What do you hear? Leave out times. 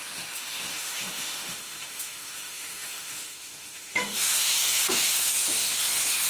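Tomatoes and masala frying in a kadai: a soft sizzle while the pan is covered.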